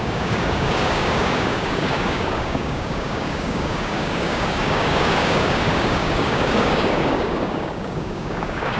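Rough surf washing onto the shore, with wind buffeting the microphone. The wash swells through the middle, eases briefly near the end, then builds again.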